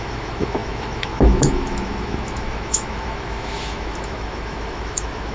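A few scattered computer mouse clicks, with a duller knock about one and a half seconds in that is the loudest sound.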